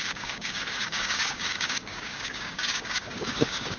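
A spoon stirring and scraping liquid glaze in a small cup: faint, rough scraping in stretches of a second or two, with a soft knock near the end.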